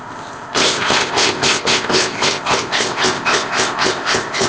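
Booted footsteps of several people crunching and scuffing on a gritty concrete floor. They start suddenly about a second in, then keep a quick, even beat of roughly five steps a second, the nearest ones loud and close.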